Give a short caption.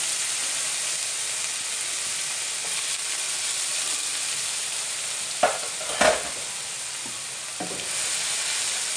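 Wet chopped bitter gourd sizzling loudly in hot oil in a wok, just tipped in from a strainer. A wooden spatula knocks and scrapes against the pan a few times as it is stirred.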